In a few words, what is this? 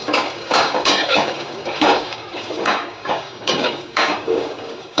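spatula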